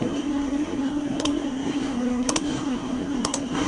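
A few faint computer-mouse clicks: a single click, then two quick double-clicks, over a steady low hum.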